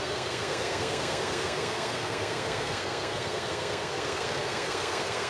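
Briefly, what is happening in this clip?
Ocean surf breaking on a beach.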